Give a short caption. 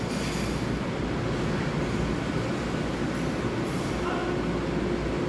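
Long Island Rail Road M3 electric train cars passing close by as the train pulls out, a steady loud rumble of wheels on the track.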